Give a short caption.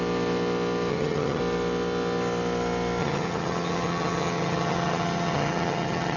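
Vacuum-forming machine's vacuum pump running steadily with an even hum, holding the plastic sheet drawn down over the pattern.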